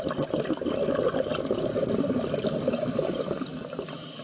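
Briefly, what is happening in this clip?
Scuba regulator breathing underwater.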